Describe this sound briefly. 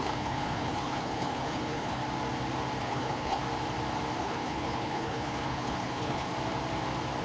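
Steady whir of an electric fan or blower, with a constant hum of a few fixed tones, unchanging throughout.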